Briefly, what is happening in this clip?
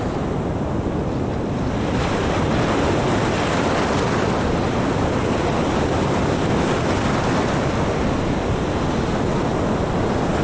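Ocean surf.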